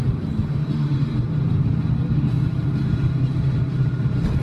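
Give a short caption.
Car engine and tyre noise heard from inside the cabin while driving at a steady speed.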